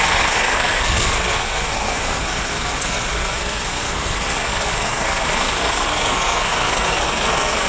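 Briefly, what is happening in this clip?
Heavy truck diesel engine idling steadily.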